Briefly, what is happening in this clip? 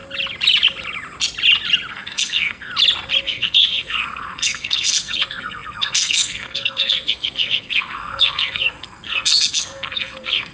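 Several small birds chirping and twittering in quick, overlapping calls without pause.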